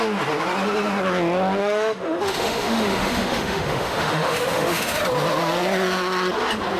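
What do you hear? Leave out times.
Subaru Impreza WRC rally cars' turbocharged flat-four engines revving hard, pitch climbing and dropping through gear changes as the cars race past, with abrupt changes from one pass to the next.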